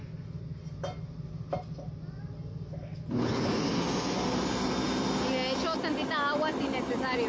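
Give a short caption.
A few clicks as the jar is seated and the controls pressed.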